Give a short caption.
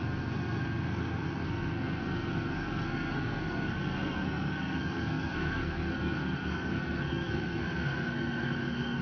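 Guitar noise run through a pedalboard of effects.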